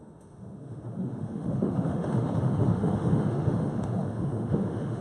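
A large crowd sitting down in gym bleachers: a rising rumble of shuffling feet, bench knocks and rustling clothing that swells about a second in and stays loud.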